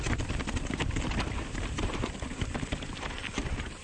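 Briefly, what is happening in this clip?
Nukeproof Dissent 290 RS downhill mountain bike rattling down a rocky trail strewn with dry leaves: tyres rolling and crunching over rocks and leaves, with a constant clatter of small knocks as the bike is jolted.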